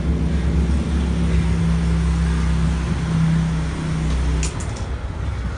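A motor running with a steady low hum that cuts off about four and a half seconds in, followed by a few sharp clicks.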